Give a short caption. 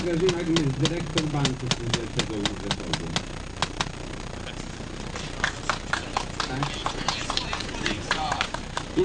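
A small hammer tapping an honorary nail into a wooden banner flagstaff.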